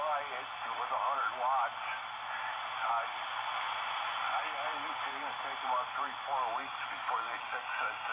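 R-2322/G military HF receiver tuned to 7.183 MHz on the 40-metre band, playing weak single-sideband voice signals over a steady hiss of band noise. The audio is narrow, with nothing above about 3.5 kHz.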